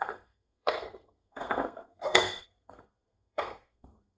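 Ceramic lids being set one after another onto glazed clay baking pots. Each gives a short clack of ceramic on ceramic, about seven clatters in all.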